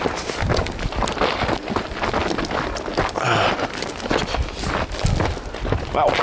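Footsteps on a dry dirt and gravel trail, an uneven walking rhythm of short scuffs and steps.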